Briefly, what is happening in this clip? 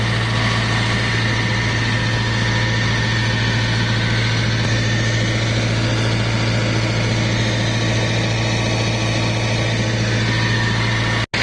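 Doosan D24NAP four-cylinder diesel engine of a towable Doosan P185 air compressor running steadily at idle, a deep even drone.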